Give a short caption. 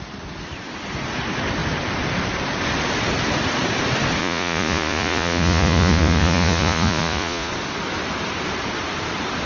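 Waterfall and river, a steady rush of falling water.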